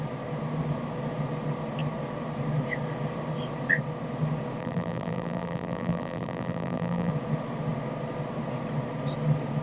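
Steady hum inside a car's cabin as it sits idling, unchanging throughout.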